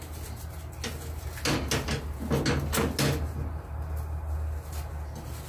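Plastic cling film crinkling and rustling as it is pressed down over brigadeiro dough in a pan. A run of sharp crackles and light knocks comes about one and a half to two and a half seconds in, the loudest near the middle.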